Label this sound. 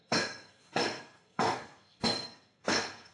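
impacts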